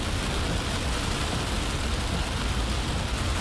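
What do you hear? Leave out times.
Heavy rain pelting the roof and windshield of a moving car, heard from inside the cabin over a steady low rumble of road and tyre noise. The rain hiss holds steady throughout.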